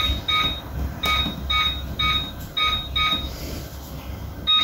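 Tefal Easy Fry & Grill air fryer's control panel beeping with each press of the plus button as the timer is stepped up to 40 minutes: a run of short beeps about two a second, then a pause and one louder beep near the end.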